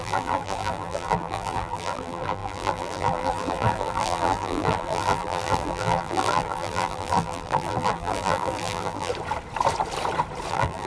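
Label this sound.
boat hull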